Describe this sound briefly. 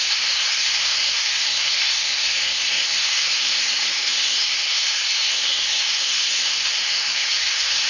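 Gas torch flame hissing steadily while it heats a flat metal bar.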